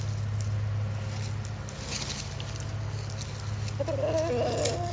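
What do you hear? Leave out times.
Chickens clucking.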